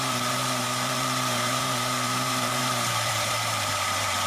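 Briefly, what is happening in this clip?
Yamaha/Mariner 6E9 40 HP two-stroke outboard running on a stand with the propeller churning water, during an ignition timing check.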